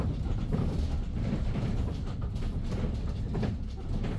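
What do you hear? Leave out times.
Cabin sound of a 2022 Hyundai New Super Aerocity city bus on the move: its C6AF Q290 CNG engine running with road rumble and the frequent rattle of the bus's fittings.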